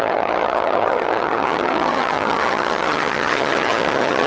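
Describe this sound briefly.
Jet noise from a B-2 Spirit stealth bomber's four turbofan engines during a low flypast.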